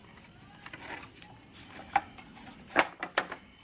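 Several light knocks and clicks from the wooden antenna jig and its pieces being handled, the loudest about three seconds in.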